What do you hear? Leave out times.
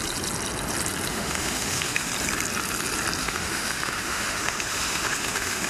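Whole jacksmelt dusted in cornstarch frying in smoking-hot oil in a small pan: a steady sizzle with fine crackling spatter.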